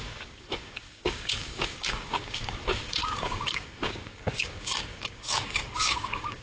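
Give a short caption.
A person chewing a mouthful of stir-fried goat offal close to the microphone: irregular wet mouth clicks and crunches.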